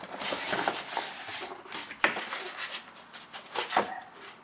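Cardboard box and its packaging being handled and opened: rustling and scraping with scattered sharp clicks and knocks, the loudest about two seconds in.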